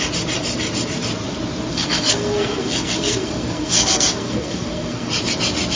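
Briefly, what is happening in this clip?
Hand nail file rasping back and forth across powder-coated coffin-shaped nails in repeated short bursts of quick strokes, roughing in their shape. A low steady hum runs underneath.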